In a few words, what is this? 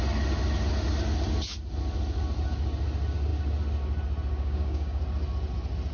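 freight train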